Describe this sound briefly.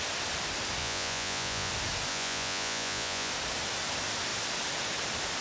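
Alpine waterfall falling in long plumes onto rock: a steady, even noise of water.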